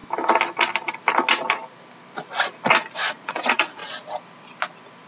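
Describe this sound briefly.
Cardboard card boxes and foil pack wrappers being handled on a wooden table: crinkling and rustling with sharp knocks and taps.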